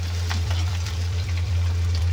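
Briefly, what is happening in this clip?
Chopped onions sizzling as they fry in hot oil, the hiss starting just as they go into the pan.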